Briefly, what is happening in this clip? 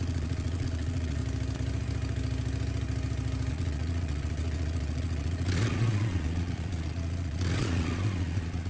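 Harley-Davidson Sportster 883's air-cooled V-twin idling on its stock exhaust just after a cold start.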